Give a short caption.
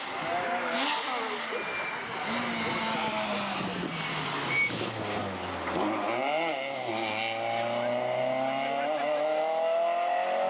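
Citroën C2 rally car's engine revving hard under acceleration, its pitch climbing and dropping back again and again as it shifts up through the gears.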